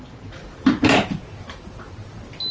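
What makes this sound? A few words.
kitchen faucet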